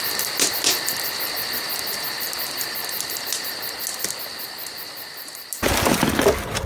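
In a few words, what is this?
insects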